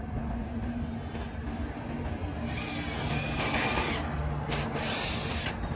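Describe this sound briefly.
Steady low mechanical rumble with a hum, broken by three sharp knocks.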